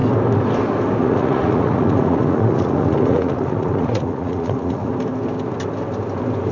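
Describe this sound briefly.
Inside the cabin of a 2000 Toyota Yaris under way, its 1.3 VVT-i four-cylinder engine and road noise make a steady drone with a held hum.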